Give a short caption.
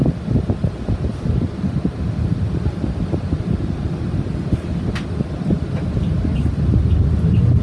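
City transit bus heard from inside.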